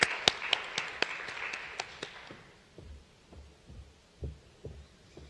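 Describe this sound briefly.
Audience applause: a small crowd clapping.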